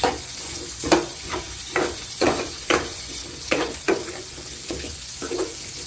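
Chopped onion sizzling in hot oil in a kadhai while being stirred, the utensil scraping the pan in about ten irregular strokes that grow lighter in the second half.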